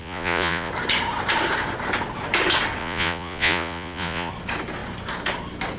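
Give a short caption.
Spring Flamingo bipedal walking robot striding at speed.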